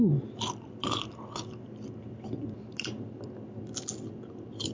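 Close-miked biting and chewing of mango slices, with a handful of sharp, separate crunches. A short hummed 'mm' of the voice comes at the very start.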